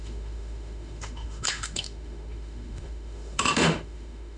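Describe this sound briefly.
Raw eggs being cracked open one after another into a glass bowl.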